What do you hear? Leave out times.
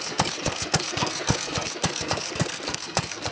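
Sekiya Nōki BEST single-cylinder stationary oil engine running steadily, its exhaust beating out a regular rhythm as the flywheel turns.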